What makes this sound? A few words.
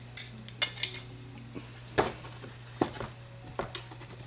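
metal parts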